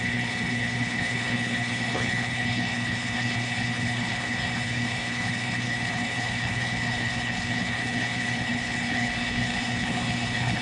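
Heat gun running steadily: a fan motor's even hum with rushing air, as it heats the solder joints of a laptop DC power jack to desolder it.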